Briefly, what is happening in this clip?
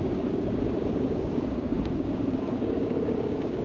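Steady droning hum of a guangan, the bow-shaped hummer strung across a big Balinese bebean kite, vibrating in strong wind.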